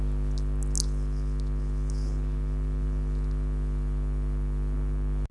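Steady electrical mains hum with its ladder of overtones, a few faint ticks over it. The sound drops out for an instant near the end, at an edit cut.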